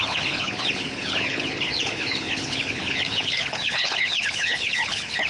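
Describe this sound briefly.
A brood of chicks peeping continuously, a rapid overlapping run of short, high, falling chirps, with a hen's low clucks mixed in, while they feed.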